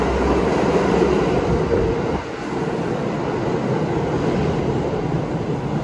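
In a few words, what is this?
subway train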